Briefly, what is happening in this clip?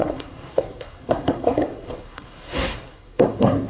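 Screwdriver turning the screws of a charge controller's wind-input terminal block while cable ends are pushed in and handled: faint, irregular small clicks and scrapes.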